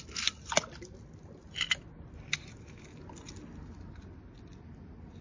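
Die-cast toy cars being handled and set down on stone, giving a few short clicks and scrapes in the first three seconds, then only a faint steady hiss.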